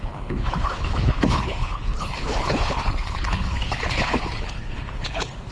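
A small lake trout splashing at the surface as it is netted beside a kayak, with water sloshing against the net and hull. A steady low rumble of wind on the microphone runs under it, and a few sharp clicks come near the end.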